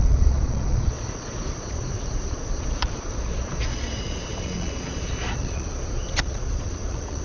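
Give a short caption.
Steady high-pitched drone of insects calling in the lakeside trees.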